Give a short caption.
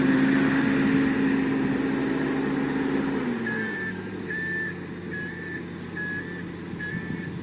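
Avant 635 loader's Kubota diesel engine running steadily.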